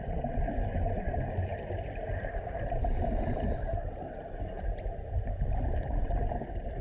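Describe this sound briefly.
Underwater sound picked up by a submerged camera: a steady low rumble and gurgling water noise.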